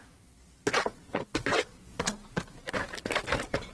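Trading-card packaging being handled: faint, irregular short crackles and taps of cardboard and plastic as a hobby box is opened and its pack taken out.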